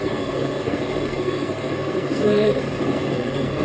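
Electric potter's wheel running with a steady low hum while wet clay is centred under the hands, rubbing as it turns. A short vocal sound comes about two and a half seconds in.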